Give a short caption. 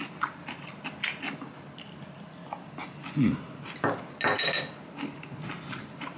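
A person eating: chewing, with small clicks and taps of chopsticks and tableware.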